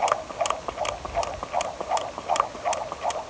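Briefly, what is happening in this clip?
Skipping rope turning steadily.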